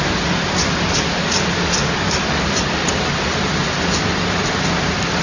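Short, crisp scratching strokes on a dry, flaky scalp through coarse hair, about two or three a second, over a steady low background hum.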